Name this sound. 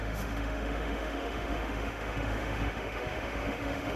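skid steer engine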